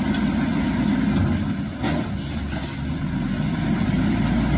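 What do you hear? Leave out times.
Automated side-loader garbage truck working its lifting arm.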